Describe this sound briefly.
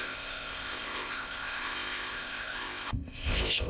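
Takyo TK1500 electric banana-trunk chopper running: its 2.2 kW single-phase motor hums steadily while the blades shred a banana stem being pushed in by hand.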